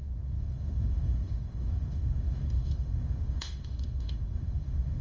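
Swiss Army knife tools snapping on their backsprings as they are closed and opened: a few sharp metal clicks, the loudest about three and a half seconds in and just before the end, over a steady low rumble.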